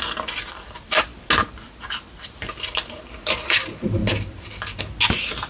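Pointed metal tweezers clicking and a plastic-coated sticker sheet crinkling as small die-cut stickers are peeled off their backing: a scattering of sharp clicks, the loudest two about a second and one and a half seconds in, with brief rustles of the sheet later on.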